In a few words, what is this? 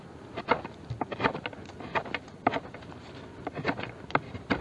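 knife on wood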